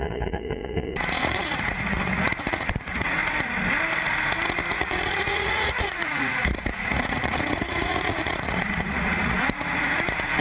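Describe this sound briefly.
Small nitro engine of a 1/8-scale Intech BR-5 RC buggy revving up and down, its pitch rising and falling again and again with the throttle, over wind and track noise.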